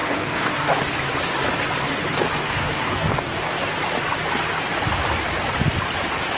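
Steady rushing noise, even and unbroken, with a few faint knocks.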